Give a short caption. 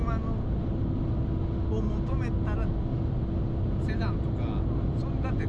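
Steady low drone of engine and tyre noise inside the cabin of a Fiat 500 1.2 cruising on an expressway, with a constant hum running under it.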